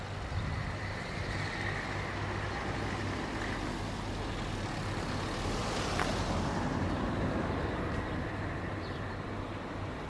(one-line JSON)
{"title": "via Quarto, San Lorenzo, Via Quarto A San Lorenzo", "date": "2007-08-15 16:12:00", "description": "via quarto a S.Lorenzo (agosto 2007)", "latitude": "45.57", "longitude": "8.97", "altitude": "183", "timezone": "Europe/Rome"}